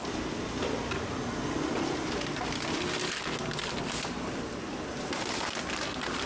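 Paper and cardboard food packaging crinkling and crackling as it is handled, in two bouts of dense crackling about two and a half and five seconds in.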